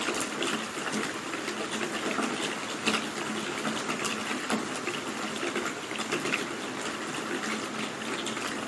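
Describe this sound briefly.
Steady rain: an even hiss with many separate drops ticking through it.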